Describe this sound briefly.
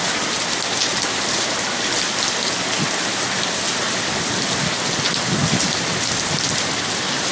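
Steady rain falling on pavement and hard surfaces, with the sharp taps of individual drops landing close by scattered throughout.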